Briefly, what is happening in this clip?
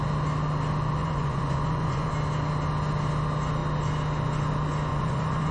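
Loud, steady drone of ship's engine-room machinery running, with a strong low hum and a higher whine that never change.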